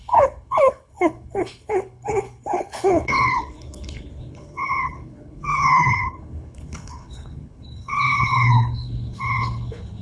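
Young puppies whimpering: a quick run of about nine short yelps that drop in pitch, then several longer, high whines that fall in pitch.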